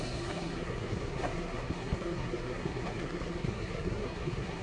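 Car engine idling, a steady low drone inside the closed cabin, with a few light clicks from small cardboard boxes being handled.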